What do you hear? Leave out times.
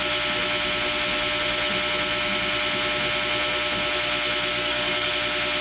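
Steady electrical hum with a faint even hiss.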